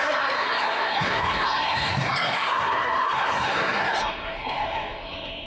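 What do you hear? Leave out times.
Indoor volleyball rallies in a gymnasium: players' shouts and calls over the smack of ball hits, echoing in the hall.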